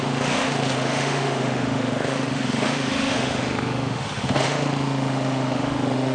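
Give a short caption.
ATV (quad bike) engine running steadily.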